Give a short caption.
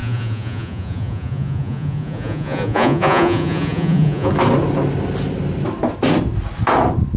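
Cordless drill/driver backing out wood screws.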